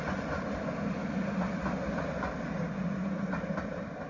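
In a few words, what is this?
steam train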